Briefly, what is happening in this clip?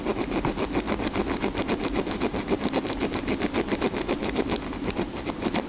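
Bamboo ear pick scratching and scraping in quick, fine strokes against the grille of a white wired earbud, heard very close as a dense crackly scratching.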